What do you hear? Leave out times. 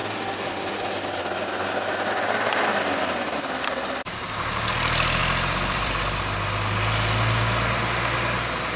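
Steady high-pitched drone of insects over the sound of vehicle engines on the road.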